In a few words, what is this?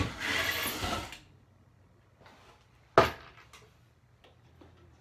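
drill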